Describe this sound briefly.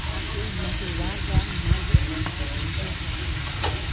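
Garlic, onion, chili and mushrooms sizzling steadily in a nonstick frying pan as they sauté.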